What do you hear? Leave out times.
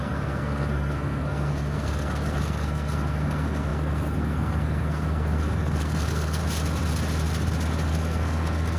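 A car's engine and road noise heard from inside the moving car.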